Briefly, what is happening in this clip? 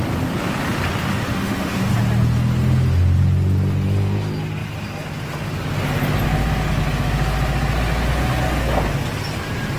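Street traffic: small motorcycle and tricycle engines running and passing close by.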